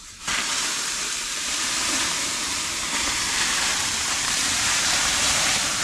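Water poured from a metal cup onto the hot stones of a wood-burning tent-sauna stove, flashing to steam with a loud, steady hiss that starts suddenly under half a second in.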